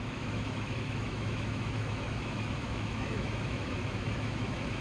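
A vehicle engine idling: a steady low drone that holds constant throughout.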